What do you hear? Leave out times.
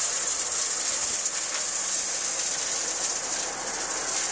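Tractor-mounted Teagle Dyna Cut 400 flail hedge cutter running at full speed, its flails thrashing and mulching brambles, over the Zetor 5545 tractor's diesel engine.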